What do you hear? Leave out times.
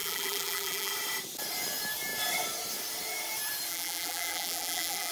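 A few irregular clicks and knocks as the steel brake disc is handled and clamped on the bench.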